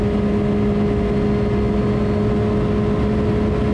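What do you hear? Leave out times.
Homemade naturally aspirated V12 race engine running flat out at high rpm.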